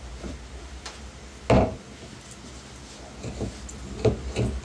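Clunks and knocks from a plastic mannequin being handled as trousers are pulled onto its legs: one sharp knock about one and a half seconds in, then a few lighter bumps near the end, over a low steady hum.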